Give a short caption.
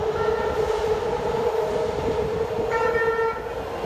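BART train running into an underground station, its steady whine and rumble echoing off the platform as the cars come alongside.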